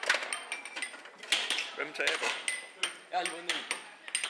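Table football (foosball) game in play: quick, irregular sharp knocks as the ball is struck by the figures on the rods and cracks against the table's walls.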